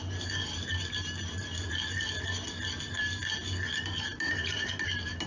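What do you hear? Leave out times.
Metal spoon stirring egg and milk in a ceramic bowl, scraping and clinking against the bowl in irregular taps as the batter is beaten together. A steady high-pitched whine runs underneath.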